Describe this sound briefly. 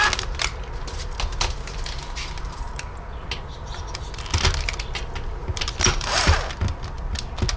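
Cordless drill driving a screw into the plastic fan housing.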